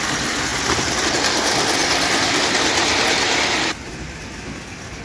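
Bing 0 gauge live steam train running past on model railway track, a steady running noise that grows a little louder, then cuts off sharply about three and a half seconds in to a quieter background.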